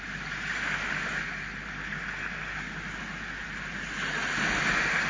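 Small sea waves breaking and washing up a sandy beach: a steady hiss of surf that swells louder about four seconds in as a wave runs up the sand.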